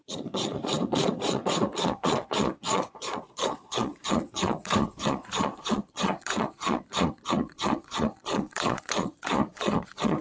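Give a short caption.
Ratchet wrench tightening the nut on a sway bar end link.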